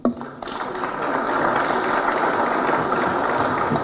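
Audience applauding: a steady wash of clapping that builds within the first second and holds, just after a single sharp click.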